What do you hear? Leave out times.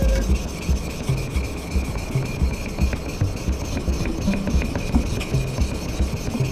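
Leather-cutting knife (kawatachi) blade stroked back and forth on a #3000-grit whetstone, an even run of gritty scraping strokes as the bevel is ground.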